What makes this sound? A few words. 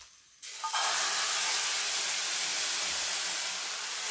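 sizzling oil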